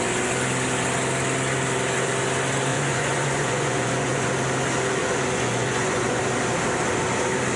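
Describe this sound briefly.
Aerobatic monoplane's piston engine and propeller droning steadily, heard from inside the cockpit with a rush of air noise. The drone sags briefly a few times as power changes through the manoeuvres.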